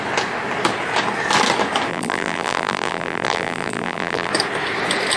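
Light scattered clicks and taps of an oil pastel being handled and rubbed on paper, over a steady faint hiss; the sharpest tap comes about one and a half seconds in.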